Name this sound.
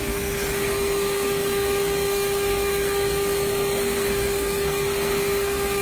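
CNC router spindle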